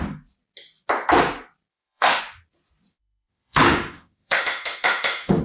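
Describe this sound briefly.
Plastic sand molds being set down and lifted off molded kinetic sand on a padded mat: a series of soft thunks and taps with short gaps between them, including a couple of quick runs of taps.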